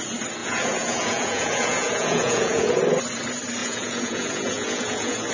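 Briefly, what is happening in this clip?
Water pump running while a hose pours water into a basin.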